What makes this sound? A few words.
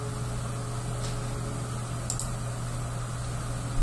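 computer click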